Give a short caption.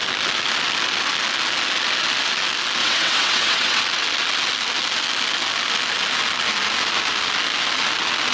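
Two 20-inch Magnum firework fountains spraying sparks with a steady hiss, the opener of a fireworks show.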